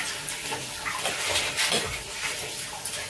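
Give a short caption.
Knife and fork clinking and scraping on a ceramic plate while cutting food.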